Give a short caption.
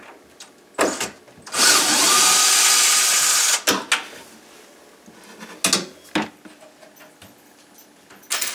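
Cordless DeWalt drill-driver taking screws out of the underside of a countertop.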